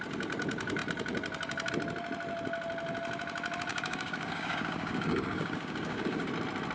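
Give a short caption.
Single-cylinder diesel engine of a two-wheel walking tractor running steadily under load, a rapid even chugging, as its mud-caked lugged wheels churn through deep mud.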